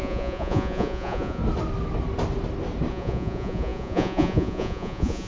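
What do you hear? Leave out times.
Tokyu 9000 series electric train heard from inside the car.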